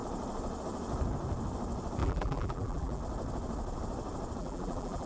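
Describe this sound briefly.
Steady helicopter noise from the aircraft filming the implosion.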